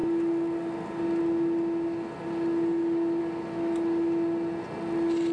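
Airbus A320 engines running at taxi idle, heard from inside the cabin: a steady droning tone that swells and fades regularly about every second and a quarter, over a rushing background.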